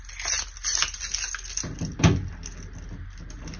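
A bunch of keys on a ring jangling and clinking in hand, with a single dull knock about two seconds in.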